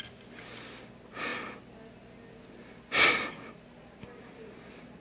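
Two breathy exhales close to the microphone: a short one about one and a half seconds in, and a louder, longer sigh-like one about three seconds in.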